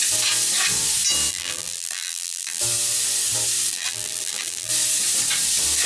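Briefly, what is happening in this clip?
Diced vegetables and sausage sizzling in oil in a stainless steel frying pan, stirred and tossed with a plastic spatula that knocks and scrapes against the pan many times.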